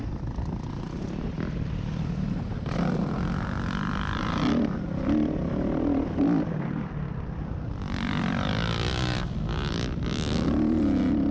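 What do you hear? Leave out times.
Dirt bike engine on a motocross ride, revving up hard in repeated surges and dropping back between them, over steady wind rumble on the bike-mounted or helmet-mounted microphone.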